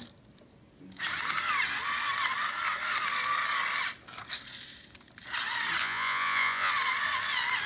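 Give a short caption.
Electric salt grinder whirring.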